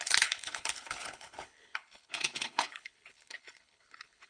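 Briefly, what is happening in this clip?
Small plastic model parts being handled.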